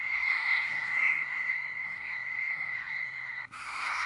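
SI4732 pocket radio's speaker on a weak AM-band station: a steady high whistle, wavering slightly, over static hiss. Near the end the radio is tuned off the station and the sound turns to louder rushing static, cut by brief dropouts as the frequency steps.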